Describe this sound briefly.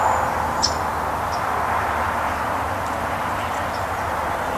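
Outdoor background ambience.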